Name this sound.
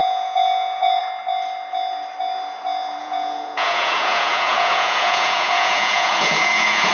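crossing bell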